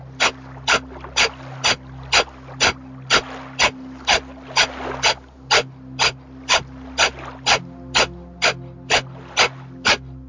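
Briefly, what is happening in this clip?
Breath of fire.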